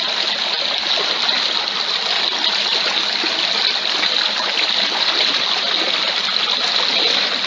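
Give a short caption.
Shallow stream running over stones, with scattered splashes from wading through it in wellington boots.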